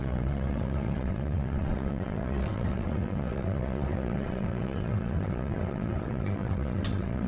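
Electric tram running along the street, heard from inside the car: a steady low rumble of wheels on rail and running gear, with a few light clicks. A steady hum comes in near the end.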